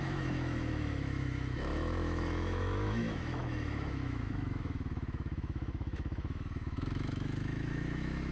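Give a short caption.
Kawasaki KLX300R dirt bike's single-cylinder four-stroke engine under way.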